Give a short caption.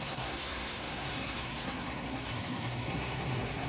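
Homemade bandsaw mill running steadily while its blade rips a teak beam lengthwise into planks.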